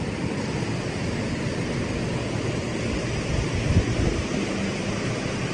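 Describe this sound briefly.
A mountain stream flowing and gurgling steadily, with the drone of an aircraft passing overhead mixed in.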